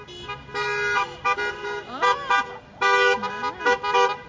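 Car horns honking in a run of about nine toots, mostly short, with a couple lasting around half a second.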